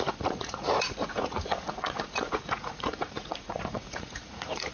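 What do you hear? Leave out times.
Close-miked eating of stir-fried mala xiang guo, with wide noodles and sausage bitten off and chewed, wet mouth clicks and smacks.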